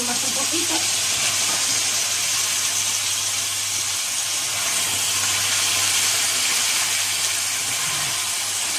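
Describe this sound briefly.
Steady sizzle of chopped onion, carrot and pepper frying in a stainless steel pan.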